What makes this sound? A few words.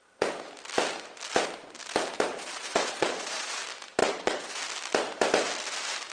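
firecrackers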